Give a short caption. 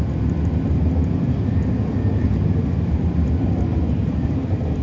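Cummins ISL9 diesel engine of a 2011 NABI 416.15 (40-SFW) transit bus heard from on board, running under changing throttle, with the engine note shifting in pitch and level as the bus drives. It is driven through a ZF Ecolife six-speed automatic transmission.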